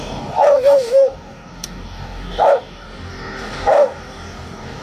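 A beagle barking: three quick barks about a second in, then two single barks spaced more than a second apart.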